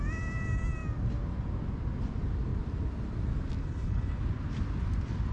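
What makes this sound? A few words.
cat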